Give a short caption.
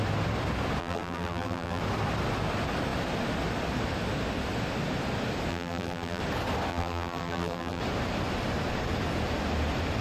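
Muddy floodwater pouring over a diversion dam's weir: a loud, steady rush of water from a dam overflowing in flood.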